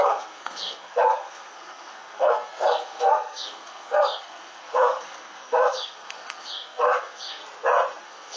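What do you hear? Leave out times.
A dog barking.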